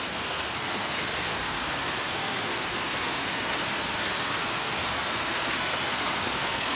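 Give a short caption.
Tall waterfall, a steady even rush of falling water.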